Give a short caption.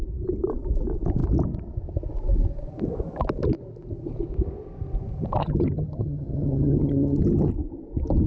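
Swimming-pool water heard through a submerged GoPro: a muffled, irregular churn of water and bubbles stirred by swimmers, with sharp knocks and splashes here and there.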